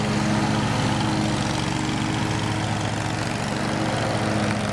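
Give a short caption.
Simplicity zero-turn mower's engine idling.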